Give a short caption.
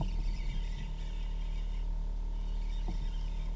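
A fish being played from a kayak on a spinning rod and reel: a steady low rumble.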